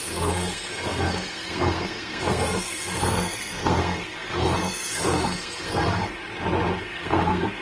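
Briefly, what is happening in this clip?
Belt sander running with a steel crate hammer multi-tool pressed against the abrasive belt, grinding off rust and black paint.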